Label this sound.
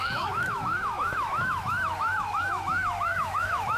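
siren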